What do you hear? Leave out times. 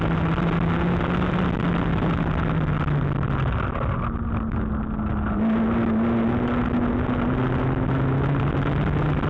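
Old street banger's engine running hard under load, heard from inside the car, its pitch stepping up and down as the driver accelerates and lifts.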